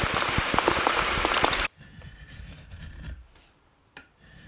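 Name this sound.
rain, knife carving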